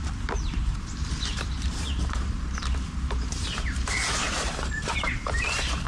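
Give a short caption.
Gloved hands pressing and crumbling potting soil in a plastic bucket: soft scrapes and small clicks.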